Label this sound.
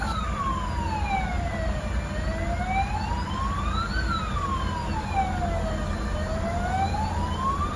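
siren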